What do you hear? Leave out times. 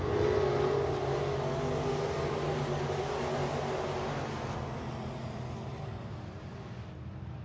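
A pack of IMCA dirt-track modified race cars running their V8 engines around the oval.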